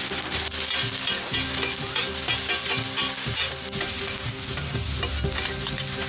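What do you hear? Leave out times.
Shrimp and squid sizzling in hot oil on a flat-top griddle, with a metal spatula scraping and clicking against the plate many times as the seafood is stirred.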